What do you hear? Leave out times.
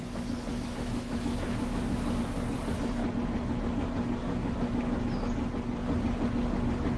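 A motor running steadily with a constant hum and rumble.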